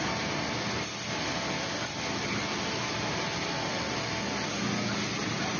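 Steady, dense machine noise of industrial flatlock sewing machines running on a garment workshop floor, with a faint steady whine through it.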